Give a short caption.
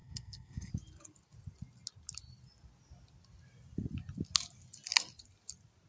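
A beagle chewing and crunching raw chicken breast bone: irregular sharp crunches and clicks of teeth on bone, with short pauses between bouts.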